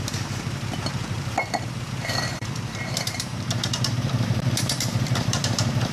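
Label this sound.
engine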